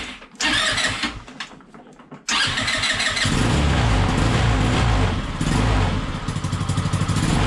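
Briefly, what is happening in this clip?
Peugeot Django 125 scooter's single-cylinder four-stroke engine restarted on its electric starter: two short bursts of cranking.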